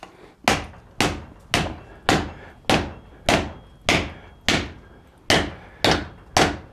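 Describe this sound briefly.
Hand hammer blows on red-hot 3/16-inch sheet steel lying on an anvil, struck as the steel is folded along its long bend.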